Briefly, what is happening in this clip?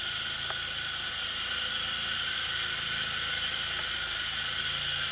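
Polaris Sportsman ATV engine running at low speed over slickrock.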